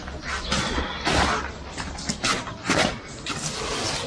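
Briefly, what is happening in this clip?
Irregular rustles and scuffs of cut grass fodder being handled and pushed into a woven sack, mixed with footsteps in sandals on a dirt yard.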